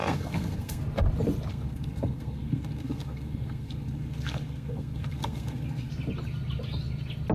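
Handling knocks on a small plastic boat as a pole hooks and hauls up a net fish trap: a brief noisy scrape at the start, a knock about a second in, and a sharp thump near the end, the loudest sound, over a steady low rumble.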